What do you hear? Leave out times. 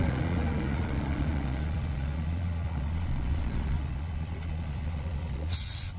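Heavy diesel engine running steadily.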